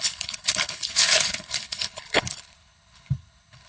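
A trading card pack wrapper crinkling and rustling as it is handled, for about two and a half seconds; then it goes quiet apart from one short click.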